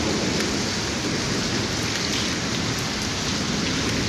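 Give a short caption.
Heavy rain pouring steadily.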